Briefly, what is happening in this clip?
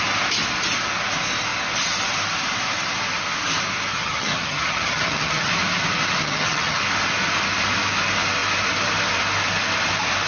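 A 5-gallon barrel water filling machine running.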